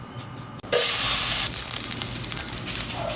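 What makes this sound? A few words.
frying meat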